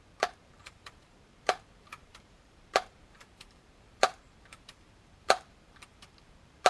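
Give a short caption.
Daisy PowerLine 901 multi-pump air rifle being pumped.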